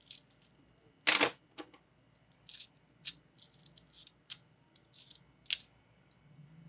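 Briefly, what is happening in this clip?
Metal peso coins clicking against one another as they are counted off a stack held in the hands, in irregular light clicks.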